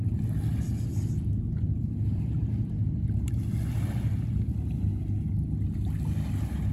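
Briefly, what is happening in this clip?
A boat engine drones steadily and low with a constant hum, over small waves washing on a pebble shore.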